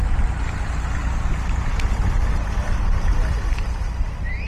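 An engine idling as a low, steady rumble. Near the end a high whistle glides upward in pitch and then holds.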